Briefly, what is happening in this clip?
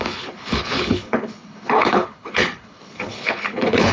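Irregular knocks, clicks and rustling of hands handling a fuel pump module in the opening of a plastic fuel tank, with a rag rubbing over it.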